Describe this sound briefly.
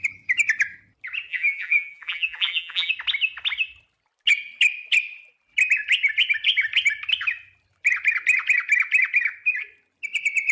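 Yellow-vented bulbul singing vigorously: a long run of short, bubbly, warbling phrases repeated one after another with brief pauses between them.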